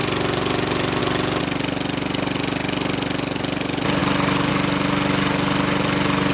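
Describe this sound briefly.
Single-cylinder lawn mower engine.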